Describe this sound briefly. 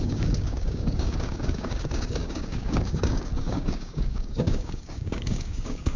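Mountain bike descending a rough, muddy trail at speed: a constant loud rush of wind on the microphone, with the tyres churning through slick mud and many short rattles and knocks from the bike over the ruts.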